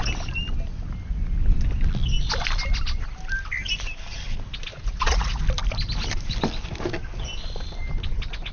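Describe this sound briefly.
Wind buffeting the microphone while a hooked bass splashes and thrashes at the water's surface beside the boat, with scattered sharp water splashes and birds chirping in the background.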